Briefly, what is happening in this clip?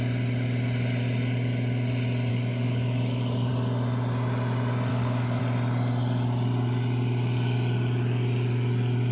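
Aircraft ground power unit's engine running steadily, a constant low hum with a few overtones above it and no change in speed.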